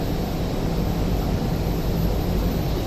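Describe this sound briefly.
An MTR Tuen Ma Line C-train standing at the platform, with a steady low rumble.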